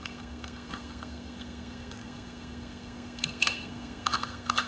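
Metal spoon clicking and scraping against a plastic yogurt cup as yogurt is scooped out onto a plate: a few faint clicks, then a quicker run of sharper clicks from about three seconds in, over a faint steady hum.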